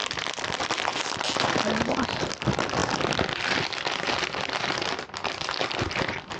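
Plastic snack packaging crinkling and rustling as it is handled: first a small wrapper, then a large plastic bag of Pocky picked up and turned in the hands, with dense crackly rustling throughout.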